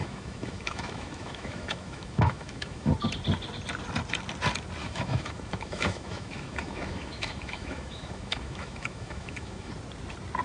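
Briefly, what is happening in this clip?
Scattered clicks, taps and leaf rustles of a kitchen knife slicing roasted beef on a metal tray and lettuce being handled.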